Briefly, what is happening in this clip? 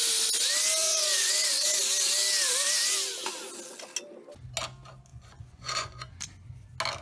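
A power tool working a steel horseshoe clamped in a vise.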